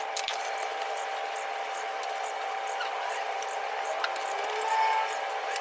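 Straw hand broom sweeping and scratching dirt off a floor, with light rustles and ticks of debris and one sharp knock about half a second in, over a faint steady hum.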